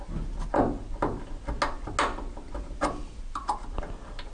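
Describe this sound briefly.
A screwdriver prying at the barbed metal retaining plate on the lower mount of an Audi 5000's hood gas strut, giving irregular small metallic clicks and scrapes with a few sharper clicks along the way.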